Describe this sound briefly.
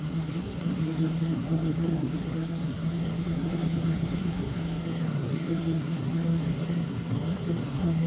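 Boat engine running steadily under way, a constant hum over wind and water noise.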